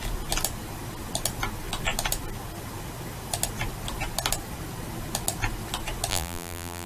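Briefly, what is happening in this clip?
Computer keyboard and mouse clicks as the Ctrl+R loop-cut shortcut is pressed again and again, each cut placed with a click.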